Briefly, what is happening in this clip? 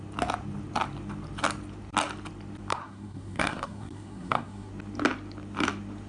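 Biting and chewing a bar of dry sawn Belgorod chalk coated in brown clay paste.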